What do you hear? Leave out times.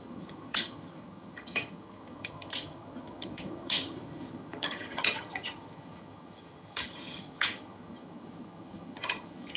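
K'nex plastic rods and connectors being handled and snapped together by hand: irregular sharp clicks and snaps, some much louder than others.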